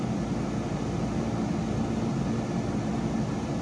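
Steady mechanical hum and noise with a low drone, like a fan or air conditioner running, unchanging throughout.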